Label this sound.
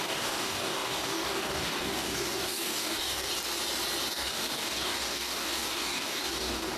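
reversing alarm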